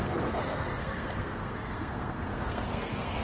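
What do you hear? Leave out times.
Steady road traffic noise along a busy city street.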